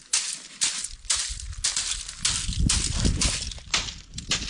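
Wooden stick beating a pile of dried bean pods on a tarp to thresh out the beans: sharp cracks about twice a second, with a low rumble in the middle.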